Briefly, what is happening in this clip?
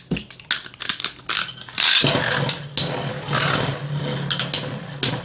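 Two metal Beyblade spinning tops (Thief Phoenic E230GCF and Pirates Orojya 145D) just launched into a plastic stadium, spinning with a low steady hum.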